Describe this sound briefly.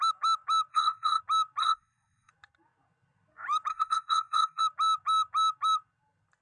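Female zebra dove (perkutut) calling to males.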